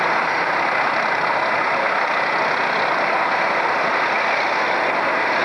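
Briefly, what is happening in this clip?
Steady drone of diesel locomotive engines idling, unchanging throughout.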